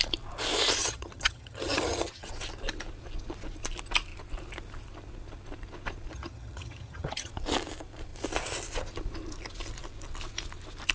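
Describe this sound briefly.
Close-miked eating: a person biting and chewing skewered sausage and braised meat, with many short wet mouth clicks and several louder bites scattered through.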